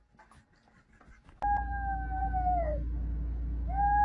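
A dog howling: one long howl that slides slowly down in pitch and breaks off, then a second, steady howl starting near the end, over a steady low hum.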